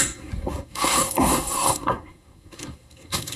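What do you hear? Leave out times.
Handling noise from fingers working a cloth-covered pickup wire and parts on a metal-shielded guitar pickguard: irregular scraping and rustling.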